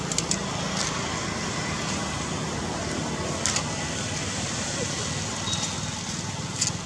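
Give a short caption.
Outdoor background noise.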